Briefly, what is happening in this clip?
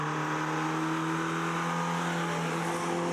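Fiat 125p rally car's four-cylinder engine running hard through its gears, the pitch rising and falling as it drives by. It is heard over several short passes cut together, the engine sound changing abruptly between them.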